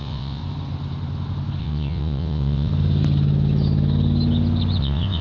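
Motor vehicle engine running with a low, steady hum that swells to its loudest about halfway through and then eases off. Small birds chirp in the second half.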